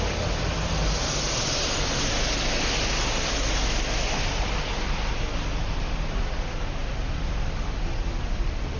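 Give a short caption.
Rain on a busy city street with traffic on the wet road.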